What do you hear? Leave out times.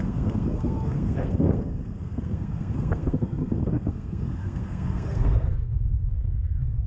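Wind rushing over a bike-mounted camera's microphone at racing speed on a velodrome, a loud low rumble.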